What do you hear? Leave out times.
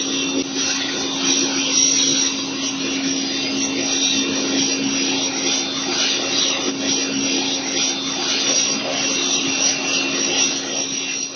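Homemade gas-cylinder forge running: a steady rushing roar from the fire and its air feed while a cleaver blade heats in its mouth.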